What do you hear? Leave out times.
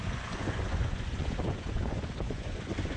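Car driving on a rough track: a steady low rumble with wind buffeting the microphone and scattered short knocks.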